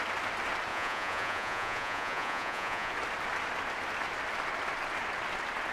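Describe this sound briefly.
Large concert-hall audience applauding, a steady, even clapping that holds its level throughout.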